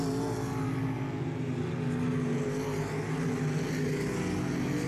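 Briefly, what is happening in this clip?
Winged dirt-track sprint car engine running hard at practice speed around the oval.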